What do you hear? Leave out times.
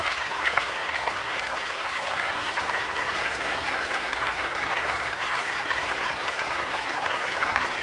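Mountain stream cascading over rocks in a small waterfall.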